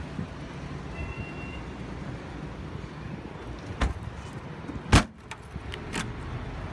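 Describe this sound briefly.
Toyota Vios boot lid being shut.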